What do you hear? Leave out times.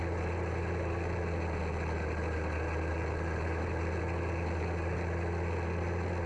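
YD100 two-stroke motorized-bicycle engine running with its muffler cap removed: a loud, steady, deep exhaust note.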